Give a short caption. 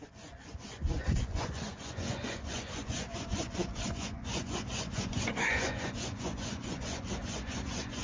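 Wood being sawn by hand with a saw, a steady run of back-and-forth strokes.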